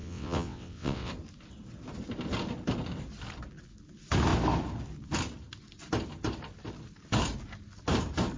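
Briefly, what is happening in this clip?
A series of heavy thuds and knocks at uneven intervals, some in quick clusters, as of something being struck or dropped.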